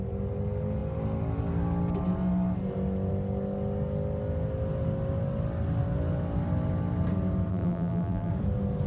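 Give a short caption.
BMW M6 twin-turbo V8 engines pulling hard at highway speed, the revs climbing and dropping back at each upshift, with wind and road noise. The sound is heard from inside one of the cars as the two run side by side.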